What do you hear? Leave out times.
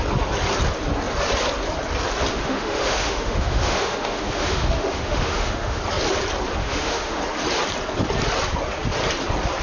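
Footsteps wading through shallow floodwater.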